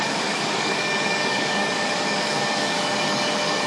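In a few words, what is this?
knitting machine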